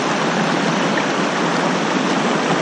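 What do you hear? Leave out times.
A small creek rushing over a rocky ledge and riffle: a steady, even rush of whitewater.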